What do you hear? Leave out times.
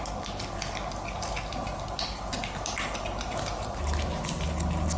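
Domestic cats meowing.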